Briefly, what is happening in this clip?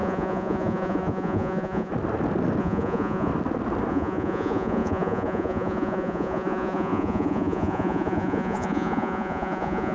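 Steady engine noise mixed with wind.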